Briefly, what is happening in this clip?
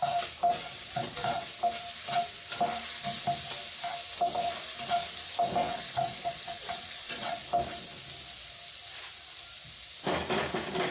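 Minced garlic sizzling in hot butter in a nonstick frying pan, stirred with a plastic slotted spatula that scrapes and taps against the pan.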